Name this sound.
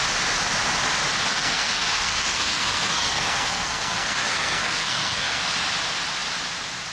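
shore ambience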